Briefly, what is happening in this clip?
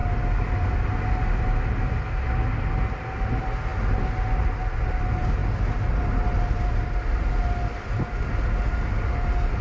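A car driving over a highway bridge: steady tyre and wind noise with a heavy low rumble and a faint steady whine.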